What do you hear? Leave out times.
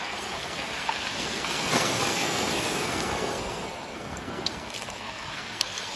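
Small sea waves washing onto the shore.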